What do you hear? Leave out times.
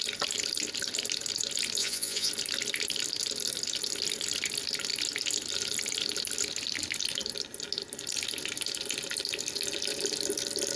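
Splashing and dripping water from a person swimming breaststroke in a lake, with constant small splashes from the strokes.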